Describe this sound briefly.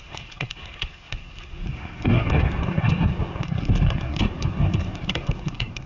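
Rain, with sharp ticks of raindrops striking the camera and a low rumble of thunder.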